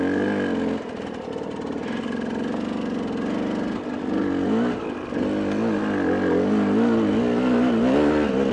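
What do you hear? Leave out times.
KTM dirt bike engine running under way, its revs rising and falling as it is ridden over rough dirt trail.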